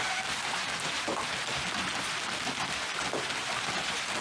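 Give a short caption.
Heavy hail and rain coming down: a dense steady hiss, with many sharp knocks of hailstones striking scattered through it and a few louder hits.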